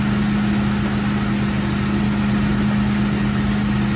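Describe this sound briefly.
A steady, low, even hum, like a motor running.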